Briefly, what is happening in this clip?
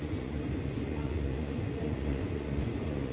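Passenger coaches of an express train rolling past the platform: a steady low rumble.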